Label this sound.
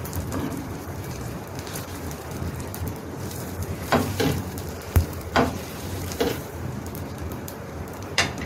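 frying butter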